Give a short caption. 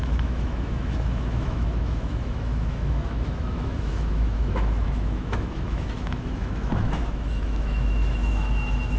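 Street traffic noise: a steady low rumble of motor vehicles.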